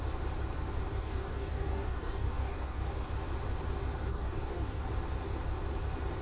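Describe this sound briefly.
Komatsu SA6D140HE-2 common-rail diesel engine of a JR Shikoku 1500 series railcar idling steadily, heard from inside the cabin.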